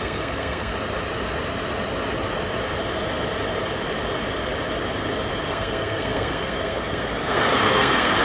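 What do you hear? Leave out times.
The small motor of a homemade egg-and-cardboard model helicopter spinning its cardboard rotor.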